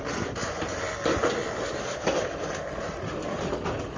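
Plastic toy push lawn mower rattling and clattering as a toddler pushes it over foam mats and concrete, with a few louder knocks.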